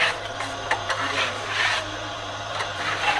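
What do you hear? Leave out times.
Commercial dough mixer running with a steady motor hum as its arm kneads sangak dough in a large stainless steel bowl.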